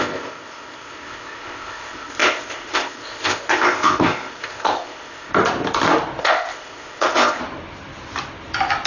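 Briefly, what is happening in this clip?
Kitchen containers and utensils being handled on a counter.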